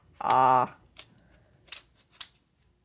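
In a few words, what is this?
twisty puzzle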